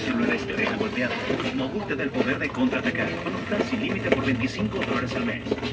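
Indistinct speech: voices talking more quietly than the close-up talk around them, too unclear to make out.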